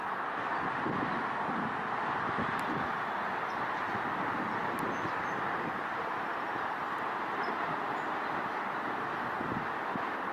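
Steady distant freeway traffic noise rising from the valley below, with light gusts of breeze on the microphone.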